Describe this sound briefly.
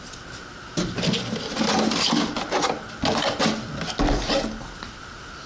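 Handling noise from a plastic RC boat hull being turned over and set down on a stack of books on a wooden desk.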